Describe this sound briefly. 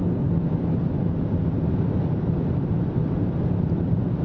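Interior noise of an Opel Insignia OPC at near top speed, about 265–270 km/h: its 2.8-litre turbocharged V6 pulling under load together with wind and tyre roar, an even, unbroken rumble with a steady low hum.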